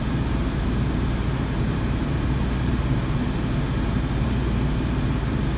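Steady background hum and hiss of room noise, with a few faint ticks.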